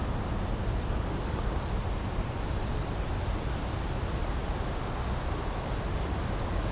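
Steady outdoor background noise, an even hiss over a low rumble, with a few faint high chirps in the first few seconds.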